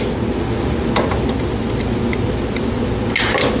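Bostitch plier stapler snapping staples through leather seam allowance: one sharp click at the start, a few faint ticks, then two or three sharp clicks close together near the end.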